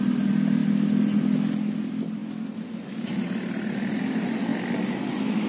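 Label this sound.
engine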